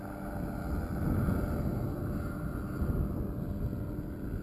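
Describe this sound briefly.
Propeller engine of an aerotow tug aircraft under power as it tows a hang glider up and away.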